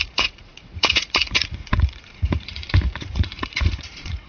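Airsoft gunfire: a quick string of sharp cracks, seven or so, in the first second and a half. Then running footsteps thud on concrete about twice a second, and one more sharp crack near the end.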